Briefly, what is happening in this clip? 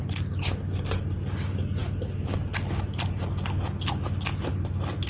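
Close-up chewing and biting with crisp crunches and wet mouth clicks, a man eating peeled apple pieces and fried chicken, over a steady low hum.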